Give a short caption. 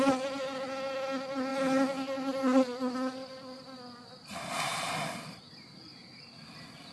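A flying insect buzzing close by, its drone wavering in pitch.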